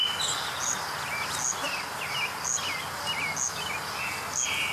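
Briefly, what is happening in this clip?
Outdoor ambience of birds chirping in short trills.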